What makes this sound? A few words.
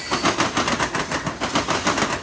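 freight train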